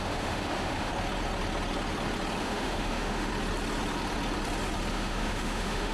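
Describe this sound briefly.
Heavy truck diesel engine idling steadily, a constant low hum that does not rise or fall.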